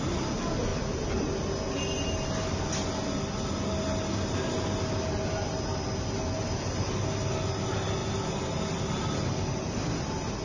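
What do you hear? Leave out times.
Blown film extrusion machine running: a steady mechanical hum and rush of air with several steady whining tones.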